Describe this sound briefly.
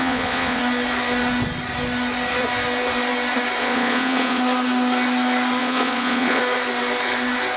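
Corded electric palm sander running steadily with a constant motor hum as its pad scrubs across the hood of a 15 hp Johnson outboard.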